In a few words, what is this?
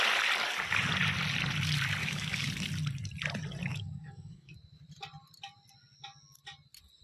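water pouring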